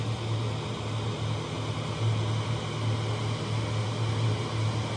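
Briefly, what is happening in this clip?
Steady machine hum with a hiss, the background noise of a workshop.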